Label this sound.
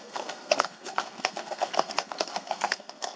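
horse hooves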